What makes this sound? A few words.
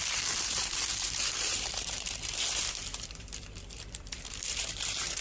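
plastic bag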